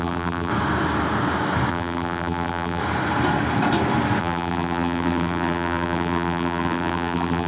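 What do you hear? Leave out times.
Hyundai crawler excavator's diesel engine running steadily under load as it digs, with hydraulic whine and several short, sharp clanks spread through.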